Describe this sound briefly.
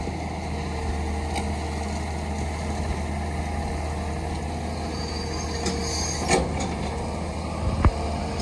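Volvo long-reach excavator's diesel engine running steadily while the hydraulic boom and arm move slowly, with a few sharp knocks from the machine.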